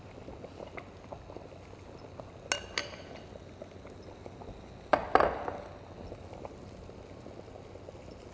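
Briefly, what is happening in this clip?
Metal and glass clinking, a handful of sharp knocks with brief ringing, as florets are tipped from a glass bowl into a stainless steel pot of boiling salted water and scooped out with a mesh strainer.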